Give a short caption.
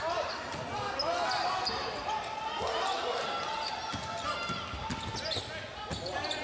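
Court sound of a basketball game: a ball dribbling and bouncing on the hardwood floor, with players' voices calling out across a large, echoing hall.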